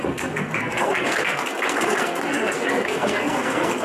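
Indistinct audience chatter, with a quick run of sharp clicks in the first two seconds.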